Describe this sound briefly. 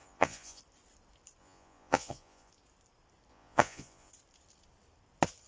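An axe chopping wood on a stump.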